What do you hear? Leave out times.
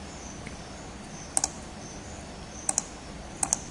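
Computer mouse clicking.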